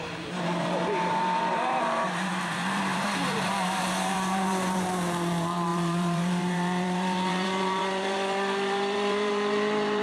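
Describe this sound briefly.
Lada 2107 rally car's four-cylinder engine run hard at high revs.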